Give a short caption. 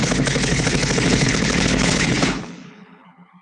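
Staged machine-gun fire, played in time with prop guns spitting sparks: a dense, rapid rattle of shots with heavy bass.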